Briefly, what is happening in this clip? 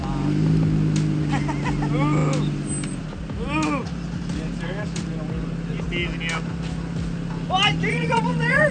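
Jeep Wrangler engine revving up and down unevenly as it crawls over sandstone ledges, with voices calling in the background.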